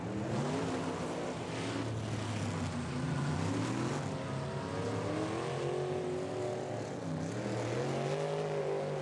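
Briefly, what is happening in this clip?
Dirt-track race trucks' engines accelerating and lifting as they lap the track.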